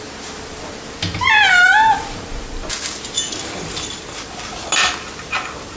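A domestic cat meowing once, a single wavering call of under a second about one and a half seconds in. A few faint high clicks follow, then one sharp click near the end.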